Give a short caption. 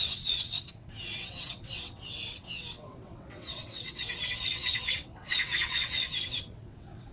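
Electric nail drill with a sanding band bit grinding down an artificial nail, a high-pitched whine that comes in repeated bursts as the bit is pressed to the nail and lifted off.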